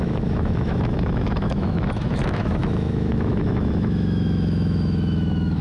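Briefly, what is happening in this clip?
Harley-Davidson Street 500's V-twin engine running at a steady cruise, with wind and road noise.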